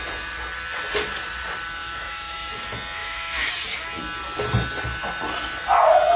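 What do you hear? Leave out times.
Handheld electric nail grinder running with a steady whine while filing a French Bulldog's nails.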